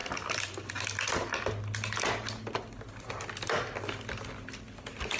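Clear plastic toy packaging crinkling and crackling as it is handled, in irregular sharp clicks, with two louder crackles about two and three and a half seconds in.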